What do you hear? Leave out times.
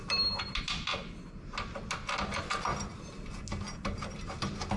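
Small steel parts being handled and fitted: scattered metallic clicks, clinks and rubbing as a bolt, spacer and brake band bracket are put onto a minibike's band brake drum by hand.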